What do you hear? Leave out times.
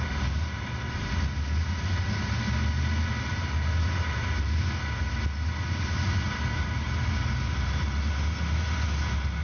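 Off-road truck's engine running at low revs, heard from inside the cab as a steady low hum, with a few brief knocks.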